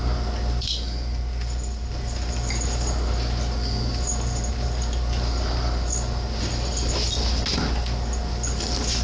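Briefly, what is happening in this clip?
A basset hound and a black cat play-fighting on a couch: a few brief clicks and a soft thump from their scuffling, over a steady low hum.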